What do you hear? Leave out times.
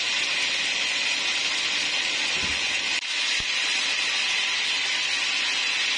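Band sawmill's blade running and cutting a slab from a large log: a steady, loud high-pitched sawing whine and hiss.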